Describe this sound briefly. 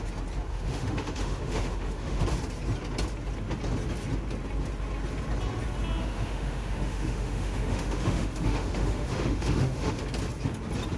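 Cab interior of an Isuzu dump truck driving over a rutted dirt road: the diesel engine runs steadily underneath a constant clatter of rattles and knocks from the cab and body jolting on the bumps.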